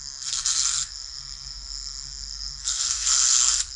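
Hypograph tattoo machine converted into a small rotary file, its motor running with a steady whine. Twice, for about half a second and then for about a second, a louder, harsher rasp comes as the dovetail cutter grinds a sharp metal edge off the workpiece.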